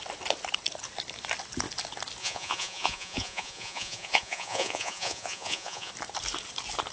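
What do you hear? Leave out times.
Two dogs eating from wooden bowls: chewing and licking, with many short clicks and knocks.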